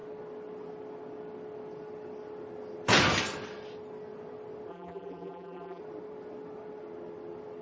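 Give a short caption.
Tanning bed running with a steady hum, its lamps lit and fans up to speed.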